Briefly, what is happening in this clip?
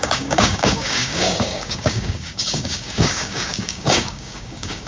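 Cardboard shipping box being opened and searched by hand: flaps handled, tape cut with a knife and packing peanuts rustling, with several sharp knocks and crackles scattered through.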